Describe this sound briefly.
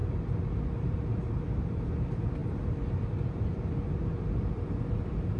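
Cabin noise inside an Airbus A320 in flight on approach: the steady low roar of the engines and the airflow over the fuselage, with a constant mid-pitched hum running through it.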